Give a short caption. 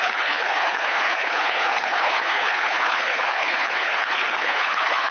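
Large audience applauding steadily: a dense, unbroken clatter of many hands clapping, with a few voices calling out faintly within it.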